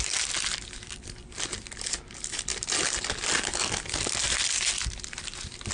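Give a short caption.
Foil wrappers of Donruss Optic basketball card packs being torn open and crinkled by hand, in repeated bursts of tearing and crackling, one pack after another.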